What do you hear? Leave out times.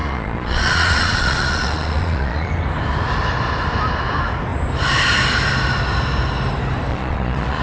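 A woman breathing deeply and audibly through her open mouth in breathwork-style connected breathing: each inhale runs straight into the exhale with no pause.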